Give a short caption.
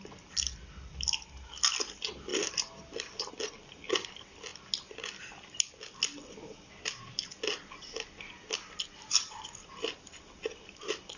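A person chewing and eating rice and prawn curry by hand, close up: a steady run of small, irregular wet mouth clicks and smacks.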